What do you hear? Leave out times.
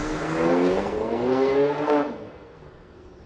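Modified cars accelerating away one after another, engines revving hard up and down through the gears. First comes a Ford Ka with a swapped Volkswagen GTI turbo engine and DSG gearbox, tuned to make exhaust pops, with a burst of short crackles as its revving dies away.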